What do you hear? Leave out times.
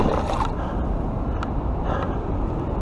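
Shallow river water rushing and splashing around wading legs.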